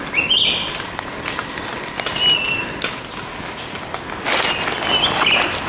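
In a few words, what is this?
leaf rustling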